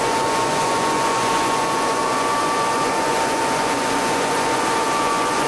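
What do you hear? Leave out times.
Piston engine and propeller of a single-engine aerobatic plane, heard loud from inside the cockpit as a steady drone of engine and air noise with a constant whine.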